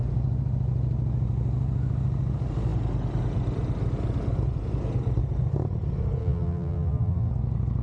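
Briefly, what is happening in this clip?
Touring motorcycle engine running steadily at low cruising speed, heard from on the bike, a continuous low hum that never drops away.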